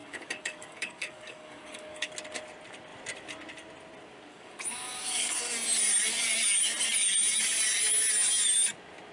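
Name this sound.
power tool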